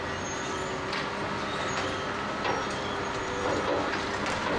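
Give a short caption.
Hydraulic excavators working on demolition, their engines running steadily with a held whine, against scattered metal clanks and knocks of debris.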